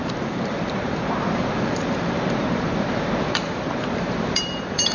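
Steady room hiss with a few faint clicks, then a short cluster of light metallic clinks near the end as the replacement motor and its wired connectors are handled.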